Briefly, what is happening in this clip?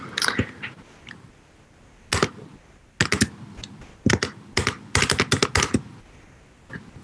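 Keys being pressed on a computer keyboard: a few faint clicks.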